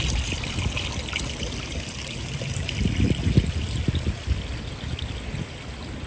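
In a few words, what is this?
stream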